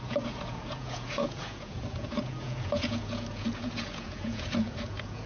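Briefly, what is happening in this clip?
Dry twigs and branches crackling and snapping in irregular sharp clicks.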